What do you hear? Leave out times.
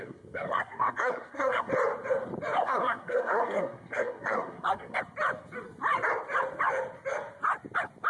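Yorkshire terrier yapping.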